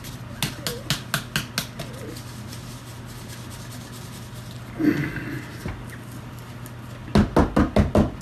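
Plastic supplement tub handled on a tabletop: a run of about seven light clicks half a second in, then a quick series of about six solid knocks near the end.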